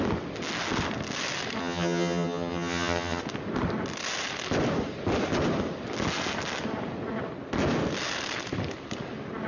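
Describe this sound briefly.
HERON Cake 456 Category II firework cake batteries firing a continuous rapid string of shots.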